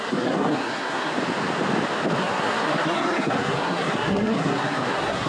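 Ocean surf washing onto a sandy beach, a steady rush, with wind buffeting the microphone in uneven low gusts.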